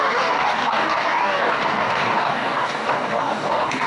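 Several men's voices shouting and calling at once around a football pitch, overlapping and rising and falling in pitch. A sharp knock sounds near the end.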